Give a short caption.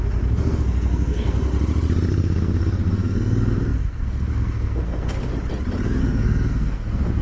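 Royal Enfield Interceptor 650's parallel-twin engine running at low speed under the rider.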